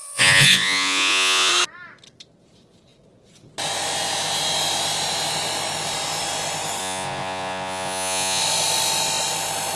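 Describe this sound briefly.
Handheld rotary tool with a cut-off wheel cutting through a steel pin, its high whine dipping and wavering under load.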